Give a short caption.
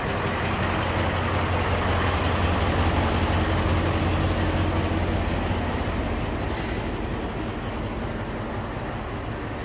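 Mercedes-Benz 2629 K tipper truck's diesel engine idling steadily with a low hum.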